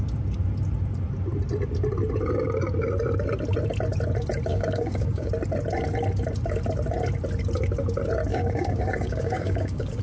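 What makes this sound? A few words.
coolant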